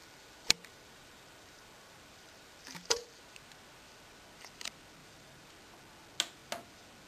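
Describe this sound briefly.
Scattered sharp clicks and light knocks over a steady hiss, from hands handling things around a washing machine's control panel: button presses and knocks on the plastic.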